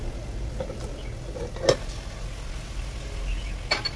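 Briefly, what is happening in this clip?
Raw chicken pieces tipped from a bowl into an aluminium cooking pot.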